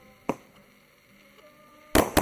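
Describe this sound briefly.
Firecrackers going off: one sharp bang.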